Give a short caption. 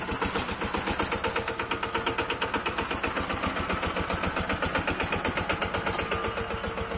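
Yanmar walking tractor's single-cylinder diesel engine running with a rapid, even chugging beat.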